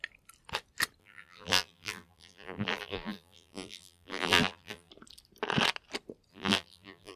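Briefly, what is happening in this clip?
Close-miked chewing of a mouthful of sauced enoki mushrooms: a rapid, irregular run of wet crunches and mouth smacks.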